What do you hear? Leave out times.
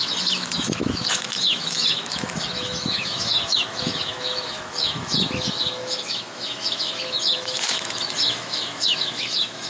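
Dense, continuous chatter of many small birds chirping.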